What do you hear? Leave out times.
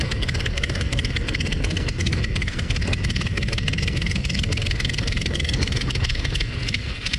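Verner 3V three-cylinder radial aircraft engine running steadily with its propeller, held at the RPM called the worst of the shake zone.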